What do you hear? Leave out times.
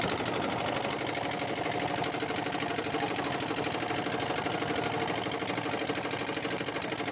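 Motorboat engine running steadily as the boat travels.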